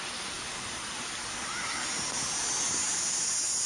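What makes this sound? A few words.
hiss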